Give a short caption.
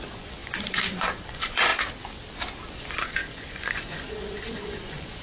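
Screwdriver prying the round perforated grille off an old metal-cased speaker.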